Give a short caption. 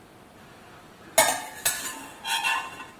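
Slotted metal spatula knocking and scraping against the inside of an enamel pot while scooping cooked pasta.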